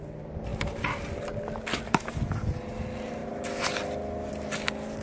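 Hand trowel scraping and digging through loose potting soil in a plastic pot, with scattered crunches and clicks as soil and potatoes are handled. A steady low hum runs behind.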